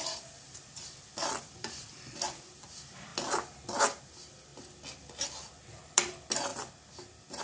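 Metal spatula scraping and tossing crisp-fried bitter gourd rings and ground spice powder around a kadai, in irregular strokes about once a second.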